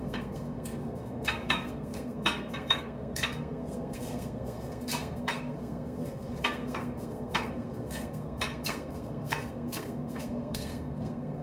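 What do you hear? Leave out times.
Steel trowel scraping mortar and tapping on glass blocks as the blocks are set in mortar.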